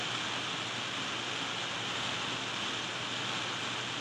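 Steady faint hiss of the recording's background noise, with no other sound.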